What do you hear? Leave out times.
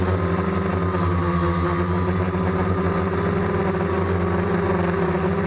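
DJI Phantom quadcopter's electric motors and propellers humming steadily, heard up close from the aircraft itself, the pitch wavering slightly now and then as the motors adjust speed in flight.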